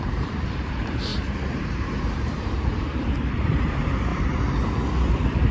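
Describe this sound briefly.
City street ambience: a steady wash of car traffic on a wide multi-lane road, with a few faint clicks.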